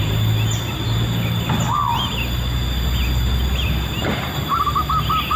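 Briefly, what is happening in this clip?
Zebra dove cooing.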